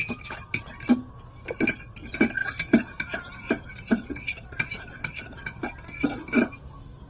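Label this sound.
leaf litter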